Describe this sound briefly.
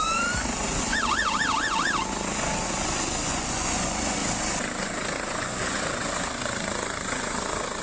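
Ambulance helicopter running on the ground with its rotor turning: a steady rush of rotor and turbine noise.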